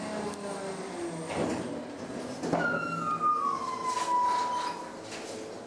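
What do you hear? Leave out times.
Packing mechanism of a MacDonald Johnston side-loader garbage truck running, heard from inside its steel body.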